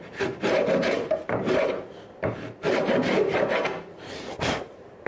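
Hand router plane's blade paring across the bottom of a dado in a wooden board: a series of short scraping strokes with brief pauses between them, shearing the wood fibres off in light cuts.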